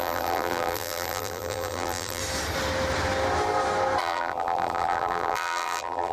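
A train horn sounding in long blasts over the steady rumble of freight cars rolling past.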